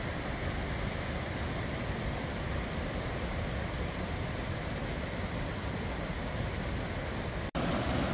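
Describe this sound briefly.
Mountain stream rushing over boulders and small waterfalls.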